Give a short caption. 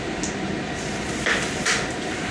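Steady hiss with three sharp knocks or clicks.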